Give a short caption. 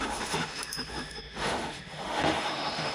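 Dog panting steadily.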